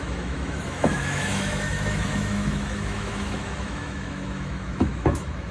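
A few light knocks of a dangled sneaker, one about half a second in and two close together near the end, over a steady low rumble with a faint hum in the background.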